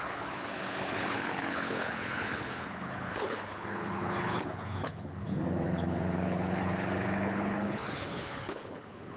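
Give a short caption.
A steady stream of cars driving past, with engine and tyre noise, and car horns tooting.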